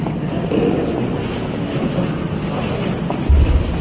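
Steady rushing noise of wind on the microphone, with a short low buffet of wind about three and a half seconds in.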